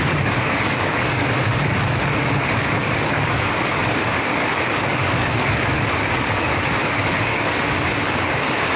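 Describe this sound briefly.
Heavy rain pouring steadily.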